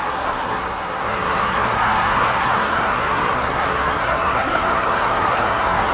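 Steady rolling and running noise of a historic electric tram approaching along its track, blended with a traffic hum, growing slightly louder about one and a half seconds in.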